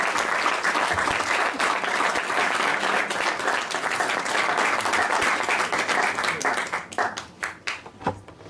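Audience applauding: dense clapping that thins to a few scattered claps and dies away about seven and a half seconds in.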